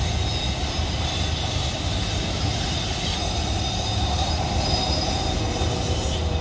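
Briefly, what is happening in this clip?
Freight train's tank cars and autorack cars rolling past, with a steady rumble and steel wheels squealing in thin high tones that come and go.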